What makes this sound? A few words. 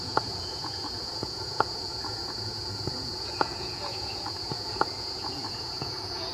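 insects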